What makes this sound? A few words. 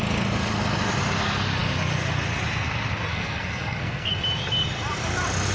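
motor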